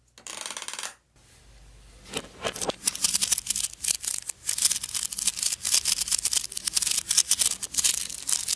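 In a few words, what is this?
magnet balls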